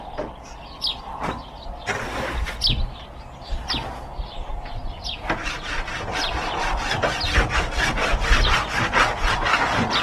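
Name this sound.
rasping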